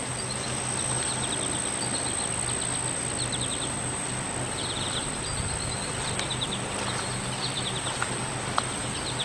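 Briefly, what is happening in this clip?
Summer garden ambience.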